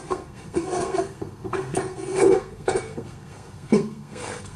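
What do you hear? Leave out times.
Air fryer's wire-mesh basket and pan handled in and out of the unit: irregular clattering, scraping and knocks of the plastic and metal parts.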